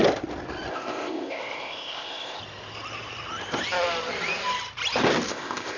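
Electric RC trucks' motors whining up and down in pitch as they race over dirt jumps. A sharp landing impact comes about half a second in, and a louder crash near the end as a truck tumbles into the brush.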